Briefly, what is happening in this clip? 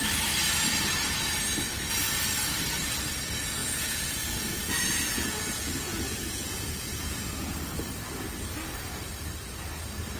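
A train passing.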